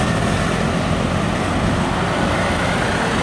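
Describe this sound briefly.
Bus and truck engines running with road traffic noise as the vehicles pass.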